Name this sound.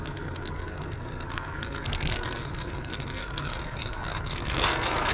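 car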